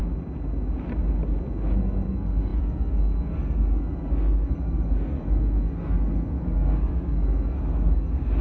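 Steady low rumble and hiss of an old, noisy recording, with faint ticks a little more than once a second.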